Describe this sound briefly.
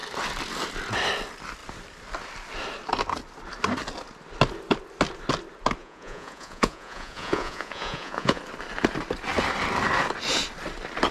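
Mountain bike riding downhill over a snowy, icy track: sharp rattles and clicks from the bike for the first part.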